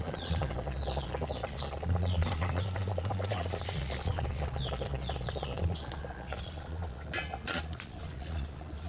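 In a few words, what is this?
pot lid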